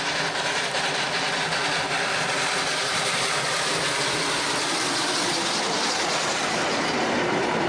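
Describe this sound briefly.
Train running on rails: a steady clickety-clack of wheels over rail joints.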